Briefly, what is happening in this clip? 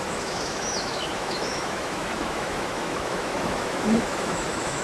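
Glacier-fed mountain stream rushing steadily.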